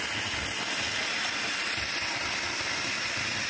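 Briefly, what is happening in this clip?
Oxy-fuel cutting torch running steadily as it cuts through a steel plate, an even hissing rush of gas flame.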